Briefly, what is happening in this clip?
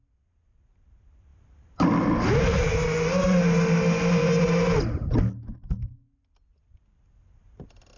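Brushless motors and props of a 5-inch FPV quadcopter (Armattan Badger on iFlight Xing 2450kv motors with HQProp Ethix S5 props) whining, rising and falling in pitch with the throttle.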